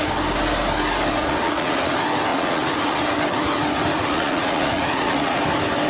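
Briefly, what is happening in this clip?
Steady rush of wind and tyre noise from a bicycle rolling along a concrete road, with a steady hum throughout.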